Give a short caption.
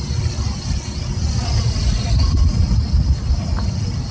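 Traxxas Alias quadcopter's small electric motors and propellers buzzing in flight, the whine wavering up and down in pitch as the throttle and distance change. Wind rumbles on the microphone, with a couple of louder gusts or bumps.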